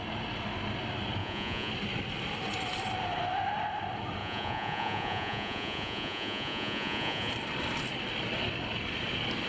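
A car driven hard around a race circuit, heard from inside the cabin: steady engine and road noise, with the engine note rising and falling through the corners.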